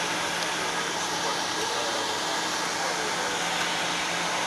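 Steady cockpit noise of a Bombardier Global 6000 business jet taxiing with its engines at idle: an even rushing hiss with a low steady hum underneath.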